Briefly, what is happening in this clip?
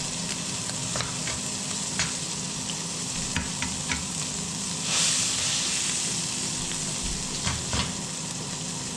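Beef burger patty frying in a pan.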